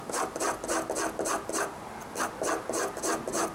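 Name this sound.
pencil on paper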